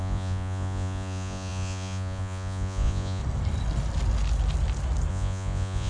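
Garden hose spray nozzle spraying water onto a car, rinsing off soap foam, a steady hiss, under a steady low rumble.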